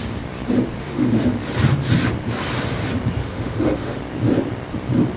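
Shears cutting and rubbing through jute carpet padding laid on a car floor: a few soft scraping, rustling strokes of the fibrous padding, the strongest about two seconds in.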